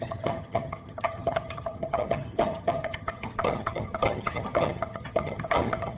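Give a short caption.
Wooden spatula beating choux dough in a stainless-steel saucepan, a fast run of scrapes and knocks against the pan as an egg yolk is worked into the paste.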